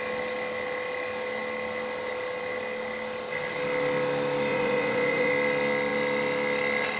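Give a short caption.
Automatic-feeding CNC wood lathe running and cutting wood: a steady motor hum with whining tones.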